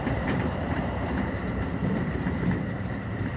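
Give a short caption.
Keio 8000-series electric train running at speed: a steady rumble of wheels on rail with a rapid clatter of clicks over the track, and a steady high whine running underneath.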